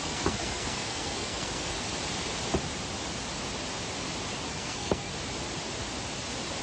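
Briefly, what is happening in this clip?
Steady rush of water from Niagara Falls and the river in front of it.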